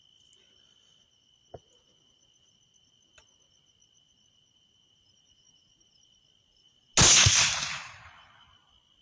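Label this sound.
gunshot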